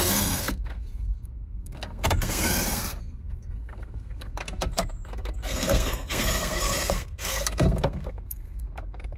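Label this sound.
impact wrench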